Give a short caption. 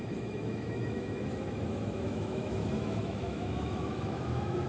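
Alicante tram running on line 3 with a steady rolling rumble.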